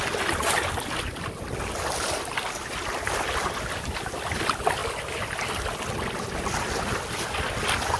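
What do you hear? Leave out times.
Water washing along the hull of a Hunter 356 sailboat under way, with wind buffeting the microphone as a steady low rumble.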